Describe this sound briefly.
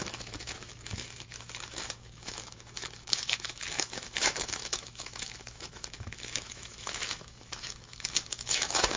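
Foil trading-card packs (2017 Donruss Elite Football) crinkled and torn open by hand: irregular rustling with several louder, sharp rips.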